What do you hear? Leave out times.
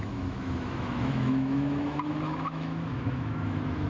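Sports cars accelerating hard one after another, their engines revving up and dropping in pitch again and again as they shift through the gears.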